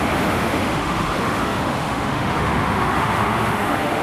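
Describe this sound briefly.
Street traffic on a wet, slushy road.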